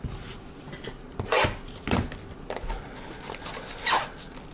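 Gloved hands tearing and crinkling the plastic wrapping on a trading-card box: a few short sharp crackles and rips, with faint rustling between them.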